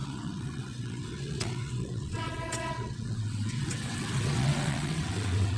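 A motor vehicle running, its low rumble growing louder toward the end, with a brief horn toot about two and a half seconds in and a couple of light clicks.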